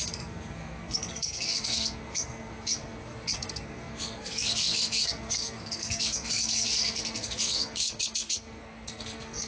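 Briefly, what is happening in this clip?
Lovebirds chirping in rapid, high-pitched bursts that come and go, with a few sharp clicks among them, over a faint steady low hum.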